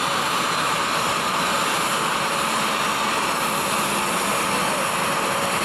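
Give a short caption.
Twin jet engines of a Boeing 757 (the C-32A flown as Air Force One) running at taxi power.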